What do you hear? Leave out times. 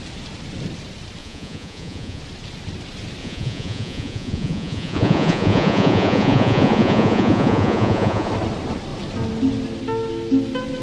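A rainstorm.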